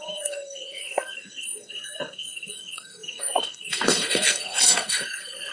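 A metal snake hook clinks and scrapes sharply on the tarmac a few times, about four to five seconds in. Under it runs a faint, steady, high pulsing chirp.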